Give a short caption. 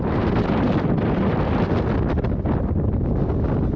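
Wind buffeting the camera microphone: a loud, steady low rumble that surges and dips in gusts.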